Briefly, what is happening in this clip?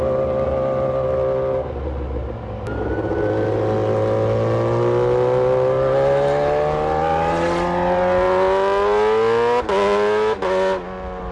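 Sport motorcycle engines heard from the rider's seat under hard acceleration: the revs climb, drop sharply at each of several quick upshifts and climb again.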